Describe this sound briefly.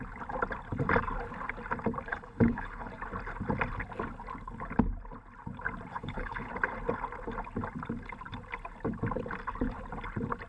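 Lake water splashing and slapping irregularly against the hull of a moving kayak in light chop.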